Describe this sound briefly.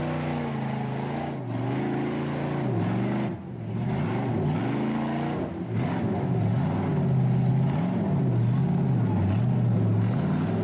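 Engine of a lifted Chevy mud truck on large tractor-tread tires revving as it churns through muddy water.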